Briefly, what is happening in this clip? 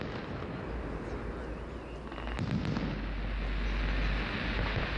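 Aerial fireworks display.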